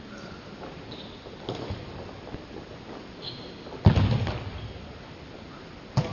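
Futsal ball being kicked on an indoor court: two sharp impacts, a loud one about four seconds in and a lighter one about two seconds later, each echoing around the large hall, with fainter thumps of play earlier.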